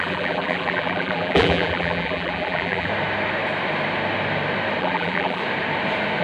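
Steady room noise with a single sharp knock about one and a half seconds in.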